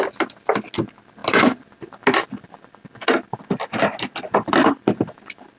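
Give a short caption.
Trading cards being handled and flipped through by hand.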